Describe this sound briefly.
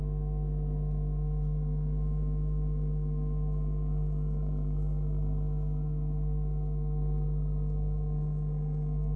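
Steady electrical hum, a low buzz with a stack of overtones that never changes.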